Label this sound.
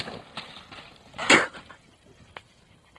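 voices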